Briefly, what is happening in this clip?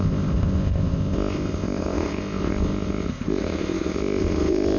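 Dirt bike engine under way, its pitch rising and falling again and again as the throttle is opened and closed through the gears. It holds steadier for a while.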